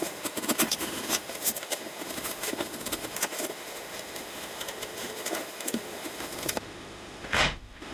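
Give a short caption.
A knife cutting and trimming thin leather pieces on a hard board: many short, irregular scraping strokes.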